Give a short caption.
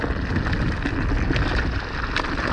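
Mountain bike riding down a rocky trail: tyres crunching and skittering over loose stones.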